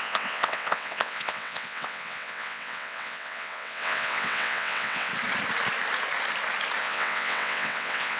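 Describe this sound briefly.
Large audience applauding.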